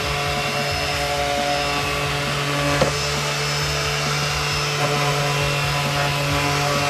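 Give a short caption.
Makita 18V cordless random orbit sander running steadily with its pad pressed on a pine board, sanding the wood.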